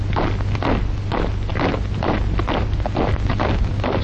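Soldiers' boots marching on a parade square, a faint, steady tread of about two steps a second as a section advances in step.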